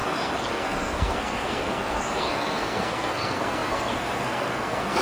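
River current rushing steadily over shallow rocks and riffles.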